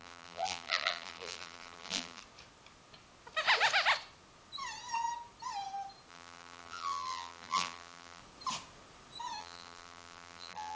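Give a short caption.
Small long-haired dog whining: a string of short whimpers that fall in pitch.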